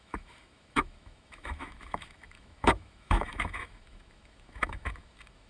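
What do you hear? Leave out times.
Footsteps approaching through grass, heard by a camera lying on the ground.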